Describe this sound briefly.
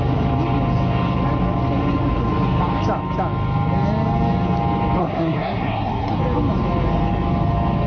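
Motorcade traffic at night: a steady engine drone with several steady high whining tones that run under the vehicles passing.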